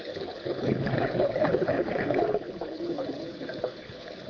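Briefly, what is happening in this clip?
Underwater water ambience.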